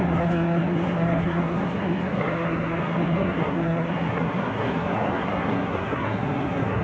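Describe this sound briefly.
Heavy-duty tow truck's diesel engine running steadily during a vehicle recovery.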